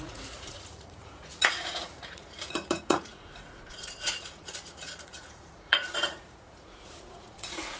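A handful of sharp clinks and knocks from a metal measuring cup against a mixing bowl as frozen peas are tipped into raw lamb mince, spread over several seconds. Softer noise of gloved hands working the mince follows near the end.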